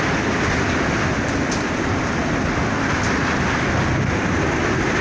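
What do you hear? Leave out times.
Strong storm wind blowing with rain, a steady rushing noise that holds at an even level.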